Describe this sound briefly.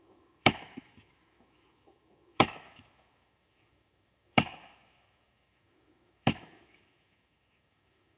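Axe chopping into a standing tree trunk.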